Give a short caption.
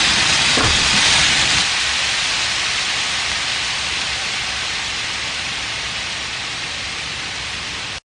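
Bracken-fern japchae vegetables stir-frying in oil in a frying pan: a steady sizzle with a few light clicks of chopsticks against the pan.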